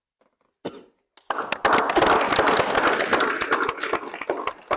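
A room of people applauding, breaking out suddenly about one and a half seconds in as a dense run of hand claps.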